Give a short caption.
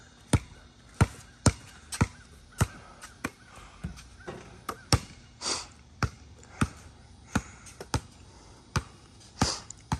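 Basketball dribbled on a concrete driveway.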